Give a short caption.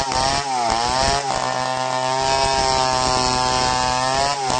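Petrol chainsaw running at full throttle while ripping a log lengthwise into boards.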